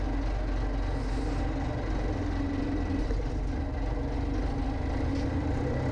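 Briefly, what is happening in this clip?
Massey Ferguson MF50E backhoe's Perkins diesel engine running steadily as the machine drives along a dirt track, heard close up from the operator's seat.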